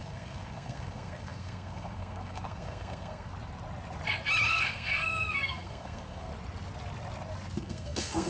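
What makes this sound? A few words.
rooster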